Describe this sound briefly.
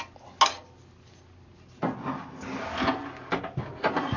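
Clamps and a 5052 aluminum sheet piece being handled on a hand sheet-metal bending brake.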